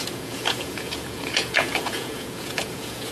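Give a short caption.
Paper pages of a disc-bound scrapbook being turned and handled: irregular rustles of paper with scattered sharp clicks as the pages move on the binding discs.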